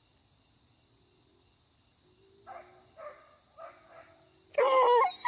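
Hunting dog barking on an armadillo's trail: four short, faint barks about halfway through, then louder, drawn-out baying near the end.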